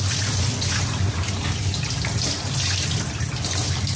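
Tap water running into a plastic utility sink, with irregular scratchy strokes of a brass brush scrubbing an etched metal piece under the stream.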